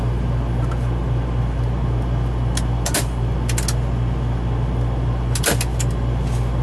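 Staple gun firing staples through fabric into a foam-padded wooden board: several sharp snaps a few seconds apart, some in quick pairs, over a steady low hum.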